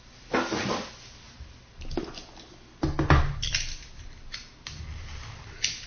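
A sealed cardboard trading-card box being handled: a sliding rustle, then knocks as it is turned over and set down, followed by short scratching clicks as a small cutter slits the seal tape.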